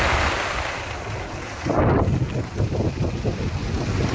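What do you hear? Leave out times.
Wind rushing over the microphone and skis hissing over snow during a downhill run.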